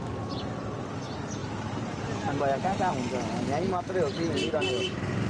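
Street traffic noise, a steady low engine rumble with passing vehicles, under a man talking in the second half. A short high-pitched beep sounds near the end.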